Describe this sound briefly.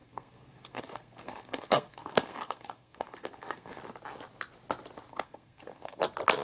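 Plastic and cardboard toy packaging crinkling and clicking irregularly as it is handled and its paper-covered twist ties are cut.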